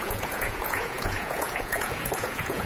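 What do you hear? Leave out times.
Theatre audience applauding: a dense, steady crowd of hand claps.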